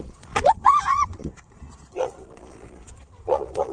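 A dog whining: a rising whine about half a second in, then two short high cries just after. Under it is a low rumble of roller-skate wheels rolling over the sidewalk, with a few sharp clicks.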